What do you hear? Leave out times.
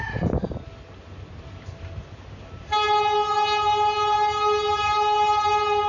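Diesel locomotive horn sounding four long single-note blasts as a passenger train passes.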